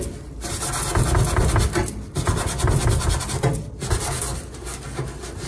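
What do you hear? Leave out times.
Hand scrubbing the stainless steel side panel and vent slots of a toaster oven, in runs of quick back-and-forth rubbing strokes broken by short pauses.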